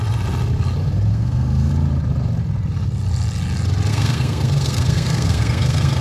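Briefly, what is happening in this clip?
Engines of several demolition derby pickup trucks running and revving as they drive around the arena, their notes rising and falling.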